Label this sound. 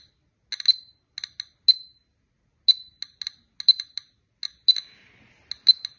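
clinking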